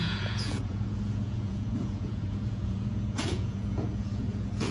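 Store background: a steady low hum, with three short sharp knocks or clicks, one just after the start and two in the last two seconds.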